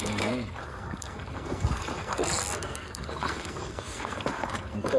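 Indistinct talking, a voice near the start and again near the end, with scattered light clicks and knocks between.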